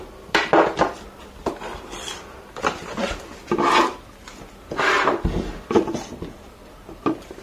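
Hands handling a cardboard box and a small plastic power adapter on a table: a string of short rubs, scrapes and light knocks, spread unevenly.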